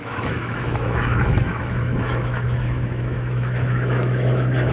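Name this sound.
propeller aircraft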